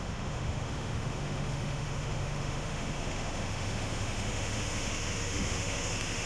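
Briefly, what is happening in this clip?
Street traffic: a vehicle engine running steadily close by.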